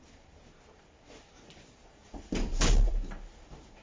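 A head butting a closed interior door: one loud thud about two and a half seconds in.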